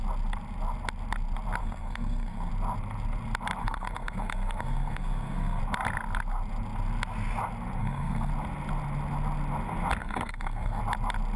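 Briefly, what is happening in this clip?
Polaris RZR 800 side-by-side's engine heard on board while driving down a snowy track, its pitch stepping up and down with the throttle. Rattles and short knocks from the vehicle body run through it.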